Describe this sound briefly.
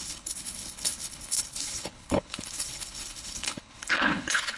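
A sanding block with fine-grit sandpaper rubbing back and forth over a wooden cutting board.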